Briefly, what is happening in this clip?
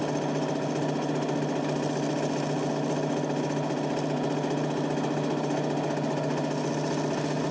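Super 8 film projector running: a steady, rapid mechanical clatter of the film transport over a constant motor hum.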